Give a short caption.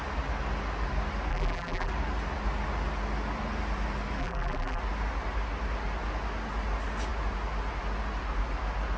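Steady road traffic from a multilane road below: a continuous wash of cars passing, with a deep rumble underneath.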